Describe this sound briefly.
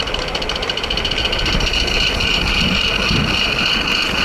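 A 5-inch gauge coal-fired Simplex live-steam locomotive running along the track.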